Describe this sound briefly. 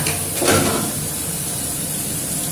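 A steel ladle knocks and scrapes against a steel pan as boiled kidney beans are stirred into thick masala.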